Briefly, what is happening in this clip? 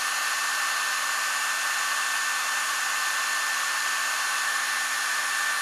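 Hair dryer switched on and blowing steadily, its motor coming up to speed within a moment to a steady whine over the rush of air. It is heating a leather repair to cure and harden the heat-cure filler compound.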